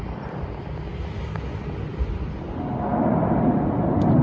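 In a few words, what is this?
jet aircraft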